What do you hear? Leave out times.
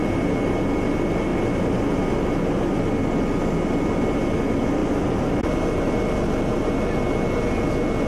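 Helicopter turbine engine and rotor drone heard from inside the cabin in flight, steady and unbroken, with a constant high whine over the rumble.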